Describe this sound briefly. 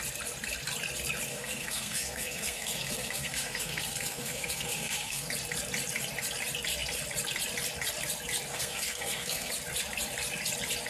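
Water pouring from the inlet of a top-loading washing machine into the drum of laundry: a steady splashing gush as the machine fills with cold water.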